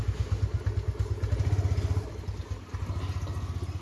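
A small motorcycle engine running with a fast, even pulsing beat as the bike moves off, growing somewhat quieter after about three seconds.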